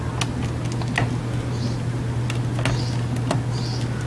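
Sparse light clicks and taps, about half a dozen, from a small screwdriver and tiny screws on the plastic base of a Dell Studio XPS 1640 laptop as the palm-rest screws are taken out. The sharpest click comes about a second in, over a faint steady hum.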